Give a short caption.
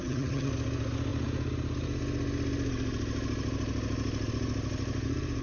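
KTM adventure motorcycle's engine running steadily at low revs on a rough gravel track, its pitch rising and falling gently with the throttle.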